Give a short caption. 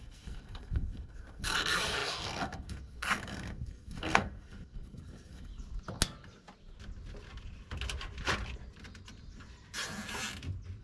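Hands working a trailer wiring harness and zip ties under a truck bed: plastic wire loom and wires rustling in bursts.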